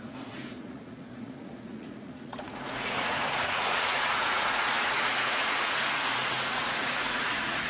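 O-gauge toy electric train running on its track, a loud even rolling rush that comes up about two and a half seconds in and eases off near the end, over a steady electric hum.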